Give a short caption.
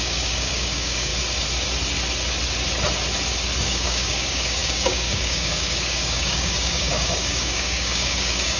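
Pieces frying in oil in an electric skillet: a steady sizzling hiss.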